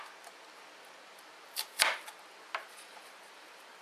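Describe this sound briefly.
Long kitchen knife slicing through a red onion and striking a plastic cutting board.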